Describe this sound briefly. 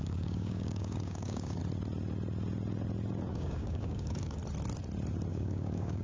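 Harley-Davidson V-twin engine running steadily at road speed, heard from the rider's seat, its pitch rising and falling slightly with the throttle. Wind rushes over the microphone.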